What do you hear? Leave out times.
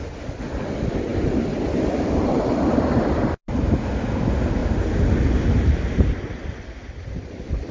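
Sea waves breaking and washing up a sandy beach.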